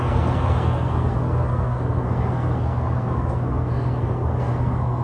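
Steady low hum under an even wash of outdoor background noise, with no distinct events.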